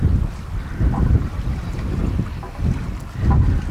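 Wind buffeting the microphone in irregular gusts, a low rumble that swells and drops several times.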